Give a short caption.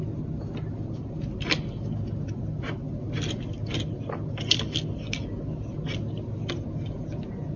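Scattered light clicks, taps and small rattles of a screwdriver and the parts of an electric scooter's handlebar and brake lever being worked on and handled, with a few sharper knocks, over a steady low hum.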